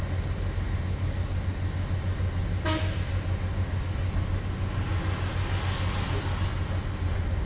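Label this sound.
semi truck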